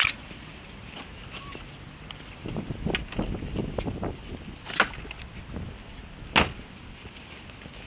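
Handling noise on a body-worn camera as the wearer climbs out of a car: a quick burst of loud clicks at the start, some rustling of clothing and movement, and two sharp knocks later on.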